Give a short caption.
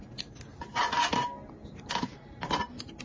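Metal clicks and snaps of a folding multitool being handled as its tools are swung out and its bit holder taken out.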